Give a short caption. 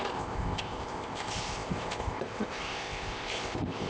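Packaging-line machinery running: a case packer loading gallon plastic bottles into cardboard cases, with a steady hum and scattered clacks and knocks.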